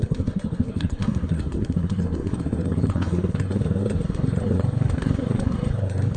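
Motorcycle engine running while riding, a fast steady firing pulse that eases off near the end, with a few light clicks.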